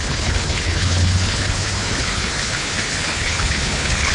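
Steady hiss of falling, splashing water, with a low hum underneath.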